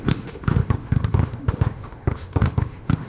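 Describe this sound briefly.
Volleyballs being hit and bouncing on a dirt court: many sharp slaps and thuds in irregular succession, with players' voices in the background.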